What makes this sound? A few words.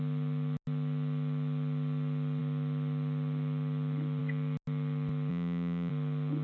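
electrical hum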